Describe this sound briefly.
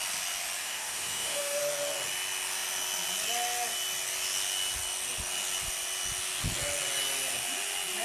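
Electric sheep shears buzzing steadily while a fleece is clipped off. Sheep and goats in the pen bleat again and again over the hum.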